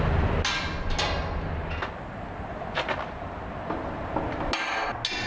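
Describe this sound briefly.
Sharp metal clacks of a high-lift farm jack being worked, its handle and climbing mechanism clanking on the perforated steel standard, about seven strikes at irregular intervals.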